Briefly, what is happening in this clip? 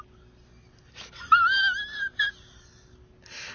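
A high-pitched, wavering wail in broken stretches.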